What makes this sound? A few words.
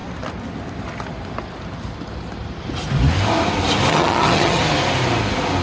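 car engine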